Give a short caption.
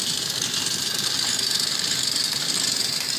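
Steady room-noise hiss.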